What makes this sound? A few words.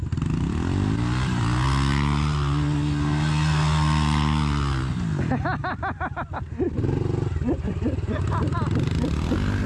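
pit bike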